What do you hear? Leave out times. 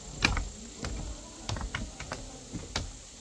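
Footsteps: a string of irregular clicks and knocks.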